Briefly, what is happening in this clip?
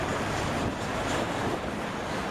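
Freight train passing at close range, a string of double-stack container cars and autoracks. The steel wheels give a steady rumble on the rails, with scattered clicks.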